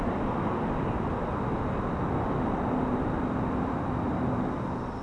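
Steady rumble of distant motor vehicles, a faint hum running through it, easing slightly near the end.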